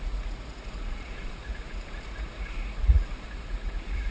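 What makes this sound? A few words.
fishing reel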